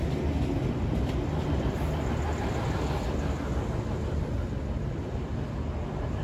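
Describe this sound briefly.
V/Line VLocity diesel multiple unit running close by.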